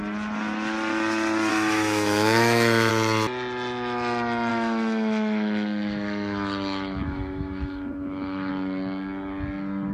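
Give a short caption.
DLE 120 twin-cylinder two-stroke gas engine driving the propeller of a large radio-controlled Yak 55M aerobatic plane in flight.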